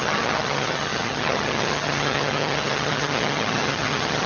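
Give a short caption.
Diesel engine of a concrete mixer truck running steadily, a low hum under a wide, even hiss.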